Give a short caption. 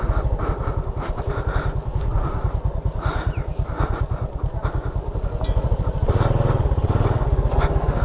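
Motor scooter running over a rough dirt trail.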